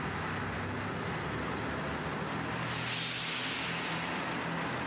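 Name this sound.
diesel train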